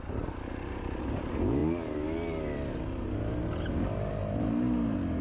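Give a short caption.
Enduro motorcycle engine running, its pitch rising and falling as the throttle is blipped.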